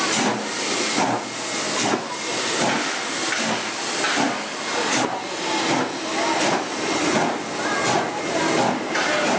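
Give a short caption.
C36 class steam locomotive 3642 pulling out.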